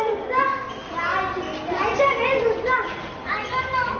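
Children's high-pitched voices talking and calling out over one another while they play.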